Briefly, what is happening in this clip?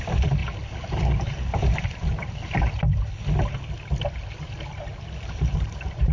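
Kayak paddling: a double-bladed paddle dipping and pulling through the water, with splashing and dripping, over uneven low rumbling thumps against the boat-mounted camera.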